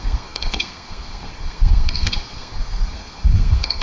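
Computer mouse clicks, a few in quick pairs, as the healing brush is applied in Photoshop. Two dull low thumps fall between them.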